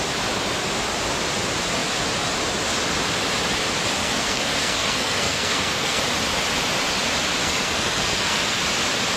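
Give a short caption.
Mountain stream cascading over rocks and a waterfall: a steady, loud rush of water.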